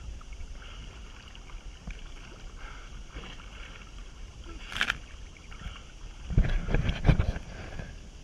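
Water lapping and splashing from one-armed swimming strokes, heard from a camera held at the water's surface. There is a sharp splash about halfway through and a run of louder splashes a little later.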